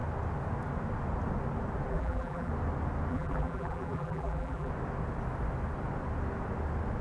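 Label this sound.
ambient rumble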